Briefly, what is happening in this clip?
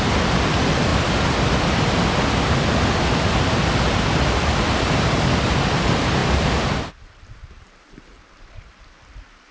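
Small waterfall and rapids rushing through a narrow rock gorge.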